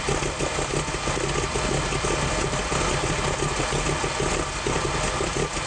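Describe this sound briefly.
Hot rod's 350 cubic-inch V8 idling steadily through chromed headers and sidepipes, with the rumble of its CompCams Thumpr cam.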